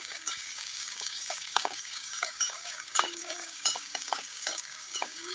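Small steel spoon stirring onions frying in oil in a miniature steel pot, with irregular clinks and scrapes of spoon on metal over a faint sizzle.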